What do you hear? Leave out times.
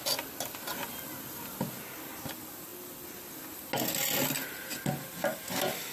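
A few light knocks and clattering handling noises.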